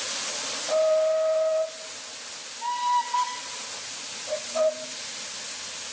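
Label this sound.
steam locomotive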